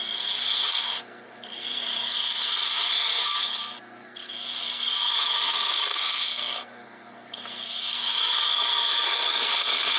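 A turning gouge cutting a bead in a spinning maple pepper-mill blank on a wood lathe. It makes four cutting passes, each a shaving hiss that swells louder and then breaks off. The lathe's steady hum runs underneath.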